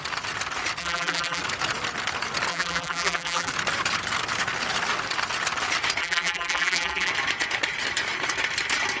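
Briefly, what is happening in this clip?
Film projector running: a steady rapid mechanical clatter and whir.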